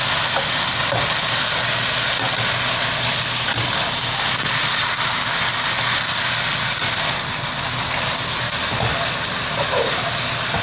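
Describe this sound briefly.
Leafy greens, mushrooms and garlic sizzling in a non-stick wok as they are stir-fried, with a steady hiss.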